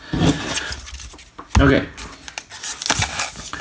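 Trading cards and a foil card-pack wrapper being handled: light rustling and crinkling, with one sharp thump just before two seconds in.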